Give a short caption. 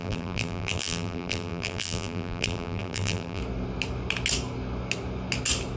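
Balisong (butterfly knife) flipping.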